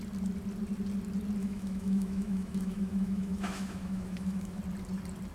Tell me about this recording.
I recorded it next to Boulder Creek Path.